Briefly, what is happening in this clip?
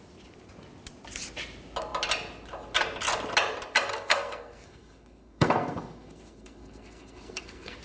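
Ratcheting wrench clicking in several long runs of rapid clicks as a nut is run down on an exhaust flange stud, with metal clinking from the tools and parts.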